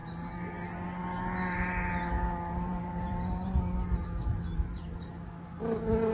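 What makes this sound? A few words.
engine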